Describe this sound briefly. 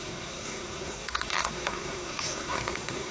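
Carpenter bee buzzing steadily.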